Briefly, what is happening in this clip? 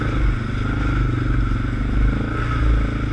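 A quad ATV's engine running steadily under load in low-range gear as it crawls along a slushy, muddy trail.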